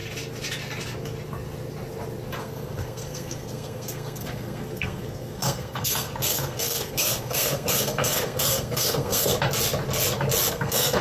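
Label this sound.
ratchet wrench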